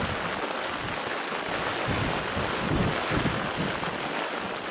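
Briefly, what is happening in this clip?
Steady hiss of rain with wind gusting over the microphone, causing irregular low buffeting.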